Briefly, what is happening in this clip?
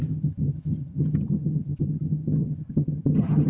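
Wind buffeting the microphone aboard a small wooden boat being pushed along with a bamboo pole: a choppy low rumble.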